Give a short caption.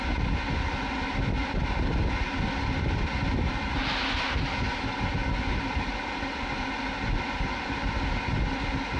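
Launch-pad ambience around a Falcon 9 during propellant loading: low, uneven wind rumble on the microphone under a steady hum.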